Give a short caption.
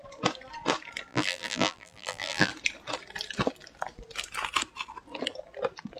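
Frozen shaved ice coated in matcha powder being bitten and chewed: a dense run of crisp ice crunches close to a clip-on microphone, with brief pauses between mouthfuls.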